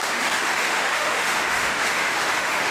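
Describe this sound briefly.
Audience applauding.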